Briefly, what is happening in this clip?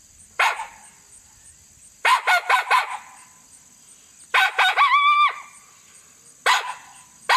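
Coyote barks imitated on an MFK latex diaphragm call, blown in quick bursts of air with the call held loose and tilted forward to give a raspy tone. Short barks come singly and in quick runs of two to four.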